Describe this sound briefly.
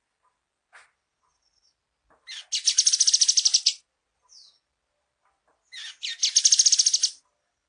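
Grey-headed canary-flycatcher singing.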